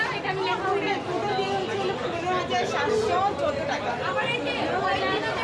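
Overlapping chatter: several people standing close together, all talking at once so that no single voice stands out.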